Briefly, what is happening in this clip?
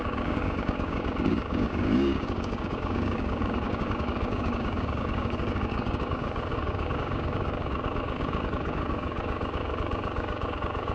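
300 cc two-stroke enduro motorcycle engine revving in short bursts on slow, technical going.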